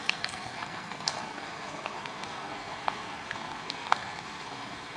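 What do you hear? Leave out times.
Food deep-frying in a pan of hot oil, sizzling and crackling.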